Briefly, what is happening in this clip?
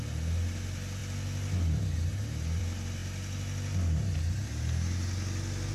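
1995 Honda Del Sol's four-cylinder engine idling and surging.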